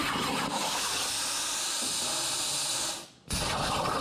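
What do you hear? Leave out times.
CNC plasma cutter torch cutting aluminum diamond plate at 40 amps.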